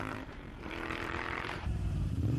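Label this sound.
motorcycle engine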